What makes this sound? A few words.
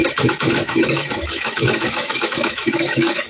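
sewing machine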